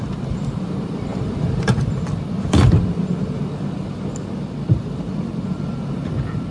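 Wooden stock and metal action of an AEA Challenger .357 bullpup air rifle being taken apart by hand: a few light clicks and one sharp knock about two and a half seconds in, over a steady low hum.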